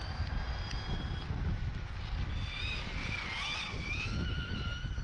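Hyper 10 SC 1/10 short-course RC truck's electric motor, running on a 3S LiPo with an 18-tooth pinion, giving a high whine that wavers up and down in pitch with the throttle and is loudest in the middle. Heavy wind buffets the microphone.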